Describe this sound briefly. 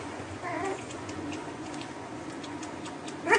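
Newborn husky puppies squeaking and whimpering.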